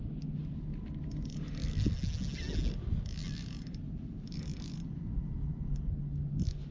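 Spinning reel being cranked against a hooked fish, with several short spells of the drag buzzing as the fish takes line, over a steady low hum.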